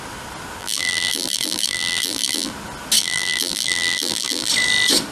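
A servo-driven homemade Morse key sends two short bursts of code. Each stroke of the small hobby servo gives a whirring click, and a Tecsun PL-600 receiver tuned to the 40-metre CW signal gives a steady beep in step with the keying.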